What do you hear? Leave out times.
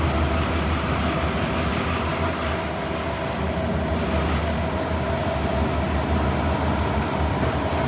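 Kawasaki Heavy Industries / CRRC Qingdao Sifang CT251 metro train running, heard inside the passenger car.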